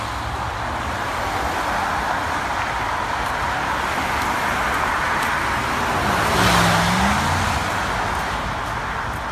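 Road traffic passing on a multi-lane street, a steady wash of tyre and engine noise picked up by an iPhone 6s Plus's built-in microphone. A louder car goes by about six and a half seconds in, its low engine hum dipping and then rising in pitch.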